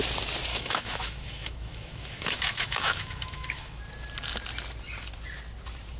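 A few sharp knocks and snaps among the bamboo and dry leaf litter during bamboo-shoot harvesting: one about a second in, then two more close together around two to three seconds in.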